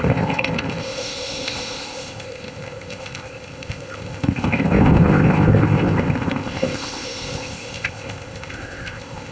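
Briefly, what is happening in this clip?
Scuba diver breathing through a regulator underwater.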